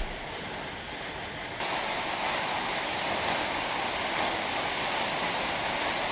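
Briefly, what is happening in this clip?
Waterfall rushing in a steady, even roar of falling water.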